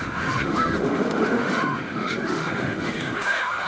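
A large flock of geese honking in flight overhead, many calls overlapping into a continuous clamor. A low rushing noise lies under the calls for the first couple of seconds.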